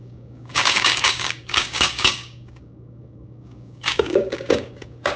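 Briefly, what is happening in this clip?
Ice cubes rattling and knocking inside a Mainstays personal blender's plastic cup in several bursts as the cup is lifted off the base and shaken to loosen ice the blades had stopped chopping.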